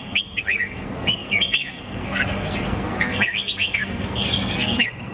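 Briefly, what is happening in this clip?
Caged red-whiskered bulbul singing: quick, bright chirping phrases, repeated one after another with only short breaks, over a faint steady low hum.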